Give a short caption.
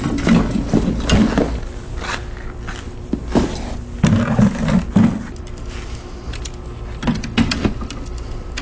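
Fishing gear being handled: a plastic bucket with a wire handle and tools inside rattles and knocks against a loaded metal beach cart, with a run of sharp clicks and clanks.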